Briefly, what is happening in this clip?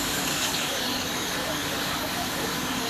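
Heavy construction machinery's diesel engine running steadily with a constant drone, under the chatter of many voices.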